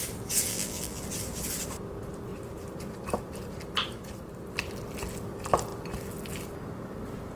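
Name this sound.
spoon mixing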